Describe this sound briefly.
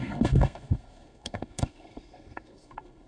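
Hands unwrapping and opening an aluminium card briefcase: irregular sharp clicks and knocks against the metal case.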